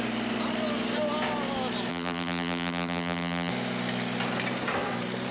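Yanmar mini excavator's diesel engine running steadily at a constant speed.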